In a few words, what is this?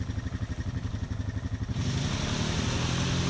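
ATV engine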